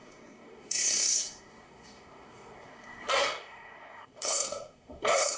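Socket ratchet clicking in short bursts as it winds in the forcing screw of a harmonic balancer puller on a Nissan RB30's crank pulley, about five strokes, the loudest and sharpest one about three seconds in.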